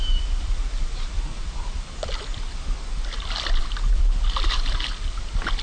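A hooked fish splashing and thrashing at the river surface as it is played in on a spinning rod. The splashing comes in short bursts: right at the start, then again about three, four and five seconds in.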